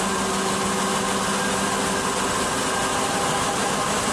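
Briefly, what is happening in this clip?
Servo-driven paper slitting and rewinding machine running steadily.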